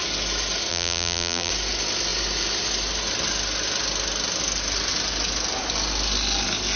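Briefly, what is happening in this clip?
Wood lathe turning a wooden blank while a hand-held chisel cuts into it: a continuous rasping scrape of steel on the spinning wood.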